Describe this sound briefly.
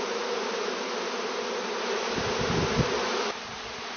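A honeybee swarm in the air, thousands of bees flying around together in the swarm's early, unsettled stage, making a steady dense buzz.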